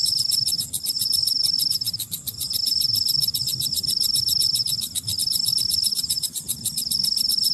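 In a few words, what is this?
insects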